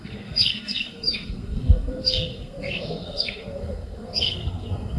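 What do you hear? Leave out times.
Songbirds chirping.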